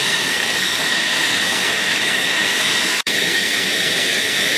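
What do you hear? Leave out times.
F-16 Fighting Falcon jet engine running steadily on the ground: a loud, even roar with a constant high-pitched whine. A few momentary dropouts break it.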